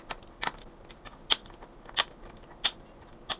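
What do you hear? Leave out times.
Small plastic snaps and clicks as a ballpoint pen tip pops the little support teeth out of a 3D-printed part one by one: a faint run of sharp, irregular clicks.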